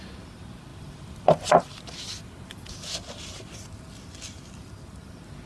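Two sharp clacks about a quarter second apart, about one and a half seconds in, as the steel-backed Twizy brake pads are knocked down on a hard surface, followed by faint rustling as they are handled.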